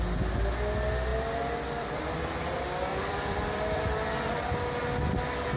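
Crane engine and hoist running under load while lifting a heavy prefabricated building module, with a low rumble and several slowly rising tones. Two sharp knocks near the end.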